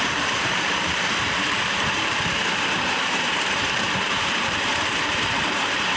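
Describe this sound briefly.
Steady running noise of a ride on a 5-inch gauge miniature steam train: the wheels rolling along the track, with wind buffeting the microphone.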